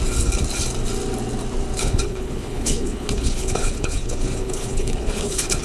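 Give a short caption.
Soaked long-grain rice poured into a wide pan of simmering chicken stock, with scattered light clinks of a utensil against the cookware and the stock simmering.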